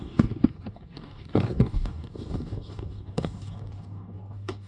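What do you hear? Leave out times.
Hard plastic storage box and the dog-grooming tools inside it clattering as they are handled and the lid is fitted: a run of irregular sharp clicks and knocks, thinning out later. A steady low hum runs underneath.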